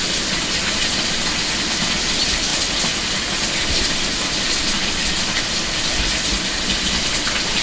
Hooke, Dorset, UK - Hooke Park Wood, stream
Hooke Park is a 350-acre working forest in Dorset, south west England, that is owned and operated by the Architectural Association.
Beaminster, Dorset, UK, November 2013